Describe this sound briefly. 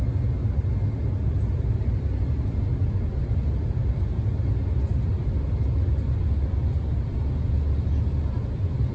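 Embraer E190 airliner heard from inside the cabin during its takeoff roll: its two GE CF34 turbofans at takeoff thrust and the wheels rolling down the runway make a loud, steady low rumble.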